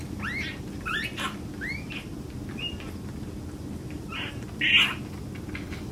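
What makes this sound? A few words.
bobcat kitten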